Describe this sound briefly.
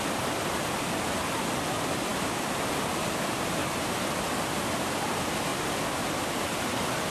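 The Devil's Throat cascades of Iguazu Falls: a steady, unbroken rush of falling water, an even noise across the whole range with no change in level.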